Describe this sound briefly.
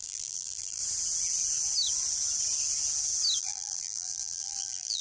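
Kecial kuning (a yellow white-eye) calling in fast runs of short, high chirps.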